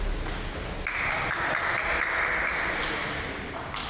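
Table tennis ball clicking sharply off the paddles and the table during a rally, a few hits spread across the moment. A steady hiss runs beneath it from about one to three seconds in.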